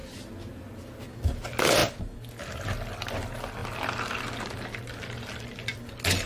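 Matcha milk tea poured from a container into a large plastic cup over tapioca pearls, a steady rushing pour lasting a few seconds. A sharp knock comes just before the pour begins, and another short clatter near the end.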